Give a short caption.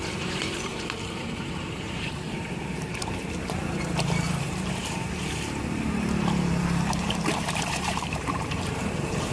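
Water sloshing and splashing as a stick pokes and knocks at debris in a clogged concrete culvert, with many sharp clicks and knocks.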